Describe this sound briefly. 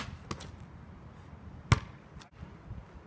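Basketball bounced on asphalt and slapped into the hands.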